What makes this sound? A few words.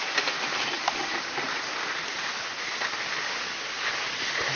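wind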